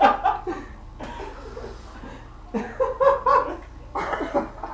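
Men chuckling and laughing in short bursts, with a lull of about two seconds near the start.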